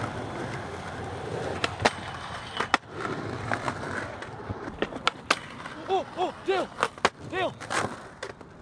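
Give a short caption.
Skateboard wheels rolling on pavement, with a series of sharp clacks as the board is popped, lands and hits the ledge.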